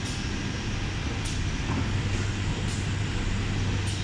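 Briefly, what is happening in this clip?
Throughfeed CNC panel drilling machine running: a steady machine and air noise with a series of short sharp clicks as it clamps and drills a cabinet panel.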